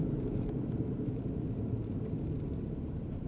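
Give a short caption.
Car engine and road noise heard from inside the cabin while driving.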